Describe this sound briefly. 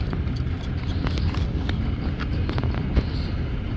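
A few small stones plopping into lake water as short, sharp clicks, over a steady low rumble.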